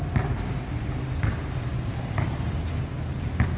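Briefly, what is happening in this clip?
Basketball thudding on a hard outdoor court at irregular intervals.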